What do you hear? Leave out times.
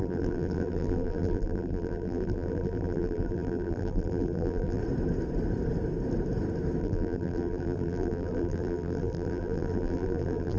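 Steady wind rush and tyre noise picked up by a bicycle-mounted camera riding at race speed on a wet road.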